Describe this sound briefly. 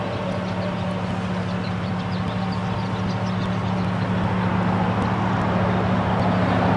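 Steady low vehicle hum.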